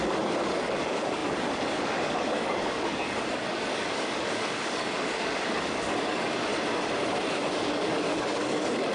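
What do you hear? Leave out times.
Double-stack container cars of a freight train rolling past at a steady speed: the continuous noise of steel wheels on the rails.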